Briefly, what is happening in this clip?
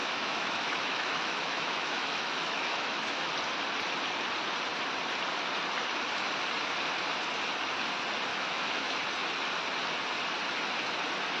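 Steady rain falling on a wet street, an even hiss with no let-up.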